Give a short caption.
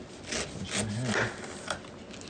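Kitchen knife cutting the rind off a whole pineapple on a wooden cutting board: irregular sharp knocks and crunchy slicing strokes.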